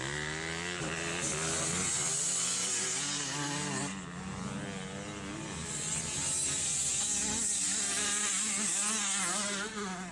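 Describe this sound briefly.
Motor engines revving up and down, their pitch rising and falling, heard from inside a car.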